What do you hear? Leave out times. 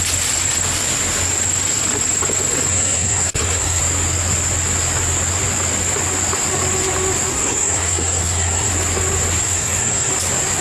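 Insects, crickets or cicadas, keep up a steady high-pitched drone.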